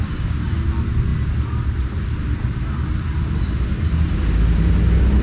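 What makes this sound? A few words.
cricket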